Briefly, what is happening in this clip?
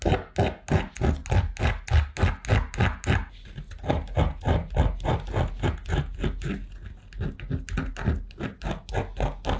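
Hand files rasping back and forth over a small cast-metal lever from a vintage bread slicer, first with a flat file and later with a needle file.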